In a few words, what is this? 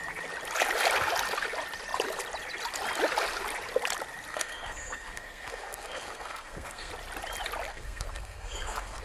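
stream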